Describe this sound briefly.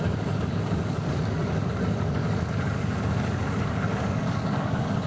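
Boeing B-17G Flying Fortress's four Wright R-1820 Cyclone radial engines running as the bomber taxis, a steady, even drone of propellers and engines.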